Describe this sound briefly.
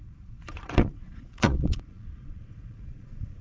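Car doors of a Mercedes C-Class Estate being opened and shut.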